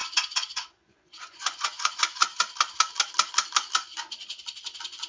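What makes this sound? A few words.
jar rattle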